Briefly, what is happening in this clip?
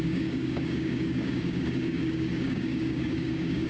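Cabin noise of a Boeing 787-8 taxiing: a steady low hum from the idling GEnx-1B turbofans and the cabin air, with no change in level.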